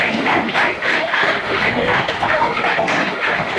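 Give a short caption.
Audience and performers applauding.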